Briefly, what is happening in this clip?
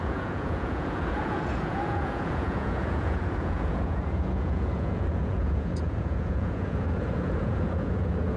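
Grenoble tram approaching on street track and drawing alongside, its running noise steady with a low hum.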